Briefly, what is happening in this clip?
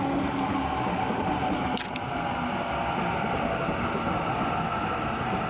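Waratah double-deck electric train running into the platform with steady wheel and rail noise. Its motor whine falls in pitch as it slows.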